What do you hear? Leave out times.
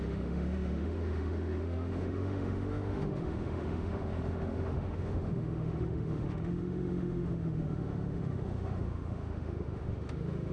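Small dirt bike's engine running under the rider, its revs rising and falling as the throttle is opened and closed.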